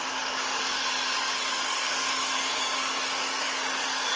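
Electric drill running steadily at slow speed with a Dremel grinding stone in the chuck, grinding the anodized coating out of a countersunk screw hole in an aluminium panel down to bare, shiny metal. A steady motor hum under an even grinding hiss.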